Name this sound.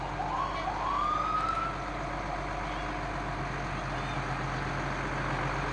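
fire engine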